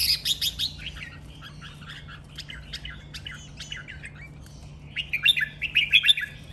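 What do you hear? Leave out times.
Caged red-whiskered bulbul singing.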